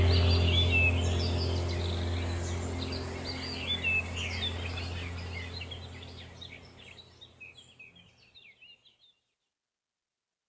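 Small birds chirping over a low steady drone, the whole fading out over about eight seconds into silence.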